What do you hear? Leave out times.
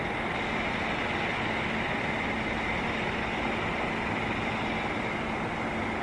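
Airbus A300-600F freighter on final approach, its twin Pratt & Whitney PW4158 turbofans giving a steady jet rumble with a high whine on top.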